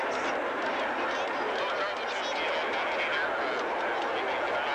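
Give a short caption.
Two jet fighters taking off together, a loud, steady roar of jet engines that goes on as they climb away.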